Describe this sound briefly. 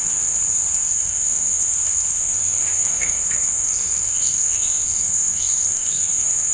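Insects droning steadily at a high, unbroken pitch, with a few short bird chirps scattered through.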